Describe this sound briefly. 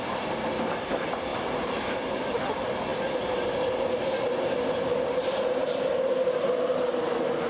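An electric express train running through on the far tracks, with a steady rail rumble.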